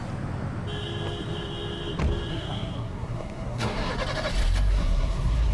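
A car door shuts with a sharp knock about two seconds in, a second softer clunk follows just under two seconds later, and then the sedan's engine rises as the car pulls away near the end.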